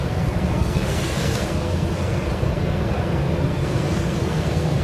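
Steady low rumble of wind buffeting the microphone, with water washing against a sandy shore.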